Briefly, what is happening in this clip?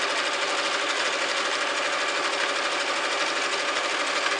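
Electric sewing machine running at a steady speed, stitching a folded hem along a fabric panel.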